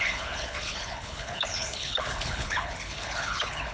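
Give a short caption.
Common blackbirds at the nest, with short chirping calls and many sharp clicks scattered throughout as the adults feed the nestlings.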